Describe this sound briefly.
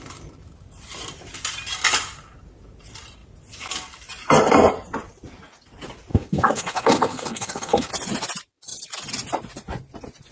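Cleaning the dismantled plastic housing and engine of a 1982 Poulan 1800 chainsaw by hand: a few separate knocks and rattles of parts being handled.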